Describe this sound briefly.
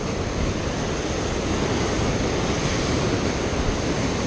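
Rough ocean surf washing and breaking against lava rocks, a steady rushing wash mixed with wind buffeting the microphone.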